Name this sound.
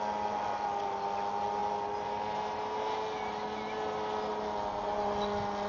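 model airplane engine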